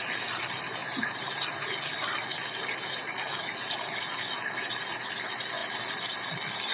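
Pot of fried eggplant in tomato sauce simmering on the hob, a steady hiss.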